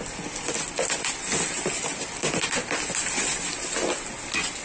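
Scissors snipping through bubble-wrap packaging, with the plastic crinkling: irregular sharp snips, coming quickest in the middle.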